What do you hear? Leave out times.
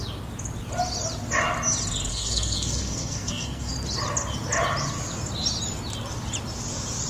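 Small songbirds chirping and calling.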